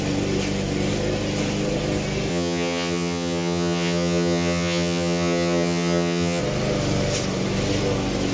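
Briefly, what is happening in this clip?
Petrol walk-behind rotary lawn mower engine running steadily while cutting grass.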